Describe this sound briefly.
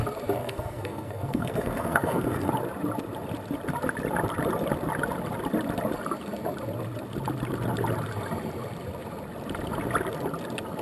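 Scuba diver's exhaled air bubbling from a regulator.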